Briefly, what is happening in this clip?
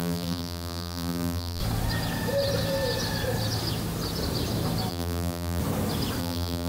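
Small birds chirping busily, with a short low call repeated a handful of times, over a faint steady low hum.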